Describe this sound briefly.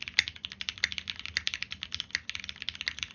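Typing on a Wind Studio Wind65 custom 65% mechanical keyboard: a dense, steady stream of key clacks.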